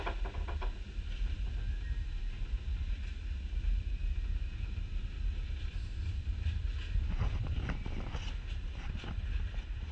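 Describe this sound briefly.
Ride noise heard from aboard a log flume boat.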